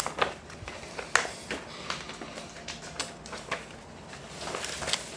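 Sheets of printed paper rustling as they are handled and leafed through, in a series of irregular short rustles.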